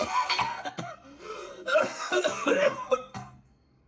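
Woman's solo voice belting an emotional passage with fast, bending vocal runs and sharp breaks, played back through a computer monitor's speakers and picked up by a phone. It cuts off about three and a half seconds in.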